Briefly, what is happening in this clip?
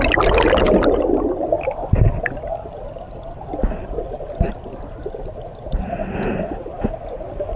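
Mountain stream cascading over boulders, a steady rush of water heard above the surface.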